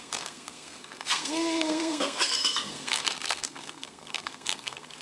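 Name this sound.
plastic wrapper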